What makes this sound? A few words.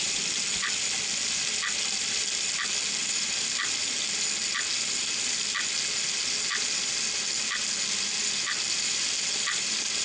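water tap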